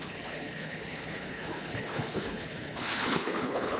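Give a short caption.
A long corrugated steel roof panel being lifted, flexed and slid over the roof sheets.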